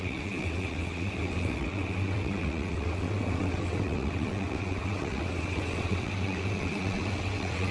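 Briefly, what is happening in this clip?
JR E235 series 1000 electric train pulling out and accelerating past along the platform.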